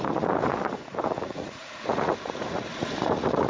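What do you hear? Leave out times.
Wind buffets the microphone in uneven gusts while a Ford Ranger pickup crawls over a rough track.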